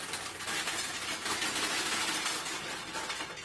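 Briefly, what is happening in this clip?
A metal pot and utensils clanking and clinking: repeated sharp knocks that ring briefly.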